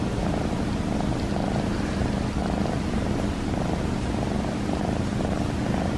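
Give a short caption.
Domestic cat purring steadily close to the microphone.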